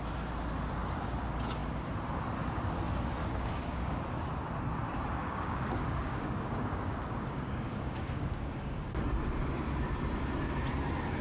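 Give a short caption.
2005 BMW 745Li's 4.4-litre V8 car on the move: steady engine and road noise.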